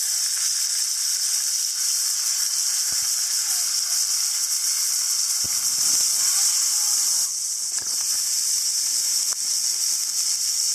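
A raw beef burger patty sizzling in hot bacon fat in a cast iron skillet on a barbecue grill: a loud, steady high hiss that dips briefly about seven and a half seconds in.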